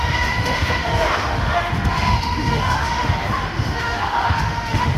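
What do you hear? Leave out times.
Basketball bouncing on a hardwood gym floor during play, with players' and spectators' voices carrying through a large gym hall.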